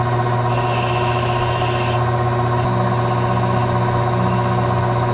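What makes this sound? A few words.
lathe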